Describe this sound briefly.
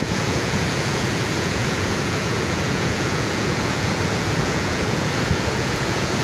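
Ocean surf: waves breaking and whitewater washing in, heard as a steady, even rush of noise with no distinct single crashes.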